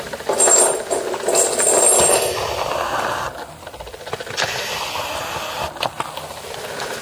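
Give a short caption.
Kittens playing with dangling string toys on a wooden floor.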